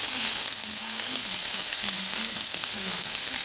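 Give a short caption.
Red capsicum strips and garlic cloves sizzling steadily in a frying pan, with a few light clicks.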